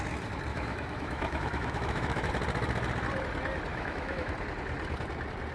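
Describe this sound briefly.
Old diesel tractor engines running at a slow crawl.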